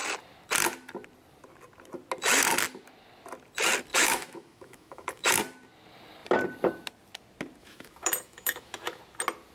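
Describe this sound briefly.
Cordless drill/driver running in repeated short bursts, driving the cover screws into a truck's air relay valve.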